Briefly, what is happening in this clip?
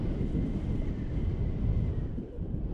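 Airflow of a paraglider in flight buffeting the camera microphone: a loud, steady wind rumble.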